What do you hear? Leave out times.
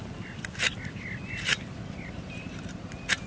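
Metal Y-shaped vegetable peeler stripping the skin off a raw green mango in short strokes, heard as scattered sharp scrapes and clicks. Birds call behind it.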